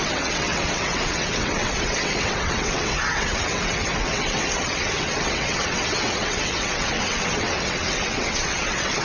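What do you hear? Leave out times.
Steady monsoon rain falling on the leaves of a mango tree, an even hiss.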